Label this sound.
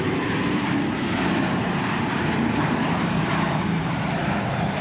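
airliner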